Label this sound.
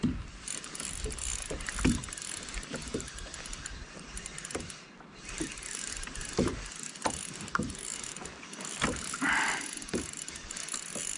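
kayak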